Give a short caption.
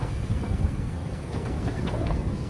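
A 15-inch-gauge narrow-gauge train running along the track, heard from an open passenger coach: a steady low rumble with irregular clicks of the wheels over the rails.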